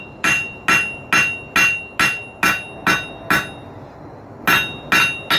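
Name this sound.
hammer on anvil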